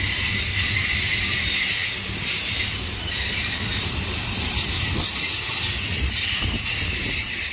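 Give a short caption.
Freight cars of a BNSF manifest train rolling past on a curve: the steel wheels squeal in several thin, high, shifting tones over a steady low rumble of wheels on rail.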